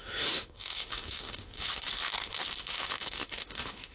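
Topps hockey sticker pack wrapper torn open and crinkled by hand: a run of irregular crackling and tearing rustles lasting about three and a half seconds.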